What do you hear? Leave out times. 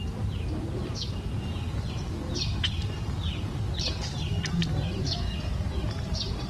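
Small birds chirping over and over in short high notes, with two stretches of a rapid buzzing trill and occasional chicken clucks, over a steady low background rumble.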